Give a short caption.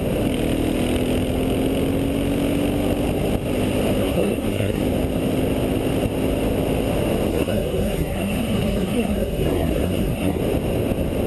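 Honda Foreman 500 ATV engine running steadily while riding along a gravel road, mixed with dense wind and road rumble.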